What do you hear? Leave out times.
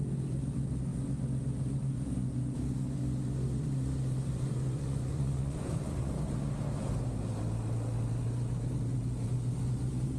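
Honda CBR500R parallel-twin engine running while riding, its note steady with a slight dip and rise in pitch.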